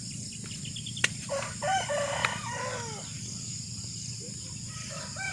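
A rooster crowing once, a crow of about a second and a half beginning about one and a half seconds in, with rising and falling pitch. A sharp click comes just before it.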